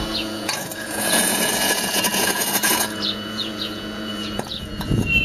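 Radio-controlled scale model Hitachi 870 hydraulic excavator working: its hydraulic pump runs steadily while the bucket moves through broken concrete rubble, with gritty scraping from about half a second in and a crunch near the end.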